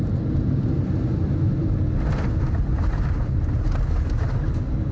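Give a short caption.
Boeing 747-8's GE GEnx engines and undercarriage heard inside the cabin as the jet rolls on the ground after landing: a steady low rumble with a faint engine whine.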